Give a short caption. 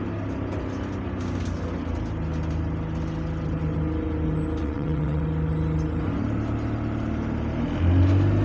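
Diesel engine of an Alexander Dennis Enviro200 single-deck bus heard from inside the saloon.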